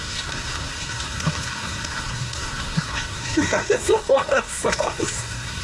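Chicken sizzling steadily in a hot frying pan, with a quick run of louder sputters and glugs between about three and a half and five seconds in as bottled Kung Pao sauce pours into the pan.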